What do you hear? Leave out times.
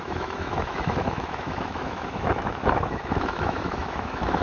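Motorcycle riding along a road: engine running under steady wind buffeting on the microphone.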